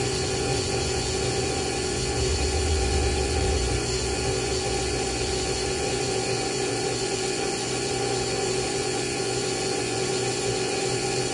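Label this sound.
buzzer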